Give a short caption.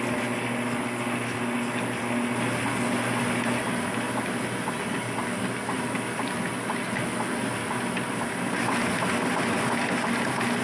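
Kenmore top-load washing machine agitating a load in water: the drive and agitator run steadily with water sloshing.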